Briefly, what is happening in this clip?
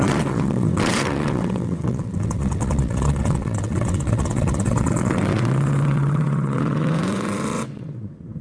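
Pontiac GTO convertible's V8 engine and exhaust under hard acceleration, the pitch climbing as it revs up through the gears.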